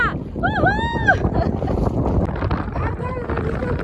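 Wind buffeting the microphone, with a person's excited whooping voice, one rising-and-falling whoop about a second in and a held cry near the end.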